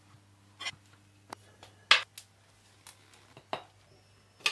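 Tools clicking and knocking against a motocross wheel while a tyre is fitted back over a new inner tube: a few sparse light knocks, the loudest about two seconds in, then a quick cluster of clinks near the end.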